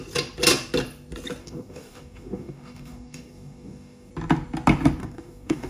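Glass blender jar being handled: a plastic blade base is screwed onto it with a run of clicks and knocks, then the jar is turned over and set into the motor base with a second cluster of knocks, the loudest near the end. The motor is not running.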